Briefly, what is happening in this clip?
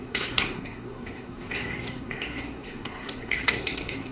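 Metal kitchen tongs clinking against a stainless-steel bowl of ice water, with light splashing as blanched cabbage leaves are lifted out.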